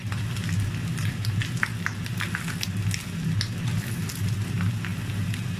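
Pumpkin slices and salted egg yolk sizzling and crackling in hot oil in a nonstick frying pan as they are stirred with a silicone spatula, over a steady low hum.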